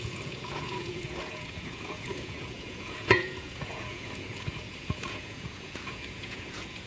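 Sliced onions sizzling as they fry in hot ghee in a metal pot: a steady hiss, with one sharp metal clink about three seconds in.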